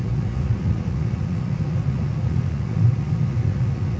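Steady low background rumble of room noise, with no distinct events.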